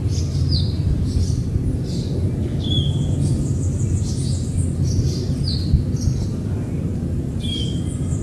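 Small birds chirping, short calls and brief falling whistles repeated every second or so, over a steady low background hum. One brief click about six seconds in.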